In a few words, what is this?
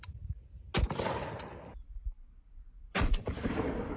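rifle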